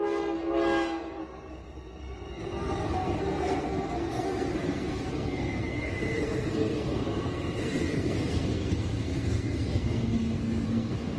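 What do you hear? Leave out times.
Diesel freight locomotive's air horn sounding the grade-crossing signal, long, long, short, long, as the train approaches a road crossing.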